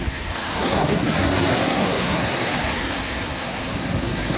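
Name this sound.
ocean waves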